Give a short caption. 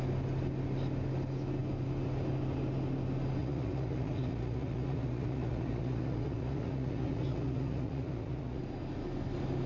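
Pilatus PC-6 Porter's turboprop engine and propeller running under power, heard from inside the cabin as a loud, steady drone with a constant low hum.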